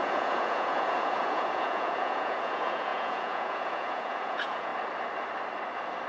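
Two Kawasaki R68A subway trains running away down an open-cut line, their rumble fading slowly as they recede.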